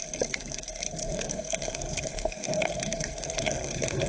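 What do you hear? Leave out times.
Underwater sound picked up by a camera submerged in the sea.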